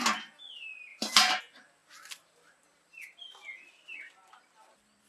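Two sharp metal clanks about a second apart from the stainless steel wok, its lid and the metal spatula being set down. They are followed by a run of short, falling bird chirps.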